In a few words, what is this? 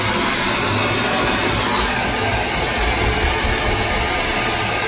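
hair dryer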